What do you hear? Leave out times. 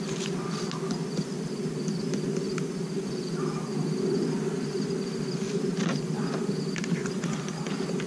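Flying insects buzzing steadily.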